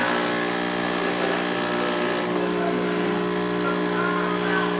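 DeLonghi Magnifica Rapid 3300 super-automatic espresso machine's pump running with a steady hum as espresso brews from the twin spouts.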